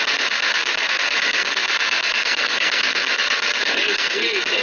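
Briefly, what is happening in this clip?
P-SB7 spirit box sweeping rapidly through radio frequencies, played through a portable speaker: a steady hiss of static chopped into a fast, even flutter, with only scraps of broadcast sound.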